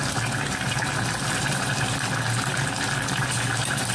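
Pot of coconut-milk curry simmering on a gas stove: a steady bubbling hiss with a low hum underneath.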